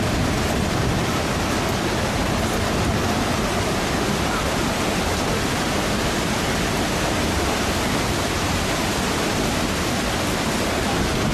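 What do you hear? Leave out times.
Heavy rain falling in a sudden downpour: a steady, even hiss of rain.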